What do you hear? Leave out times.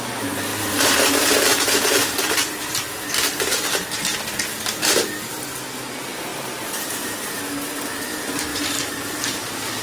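Shark upright vacuum cleaner running steadily on a shag rug, its motor humming, with bursts of crackling rattle as hidden debris in the pile is sucked up.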